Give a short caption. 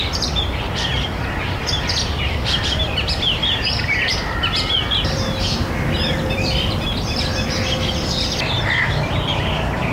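Birds chirping and calling.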